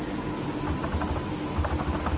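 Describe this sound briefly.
Computer keyboard being typed on: faint, irregular key clicks in small clusters as text in a form field is deleted and retyped.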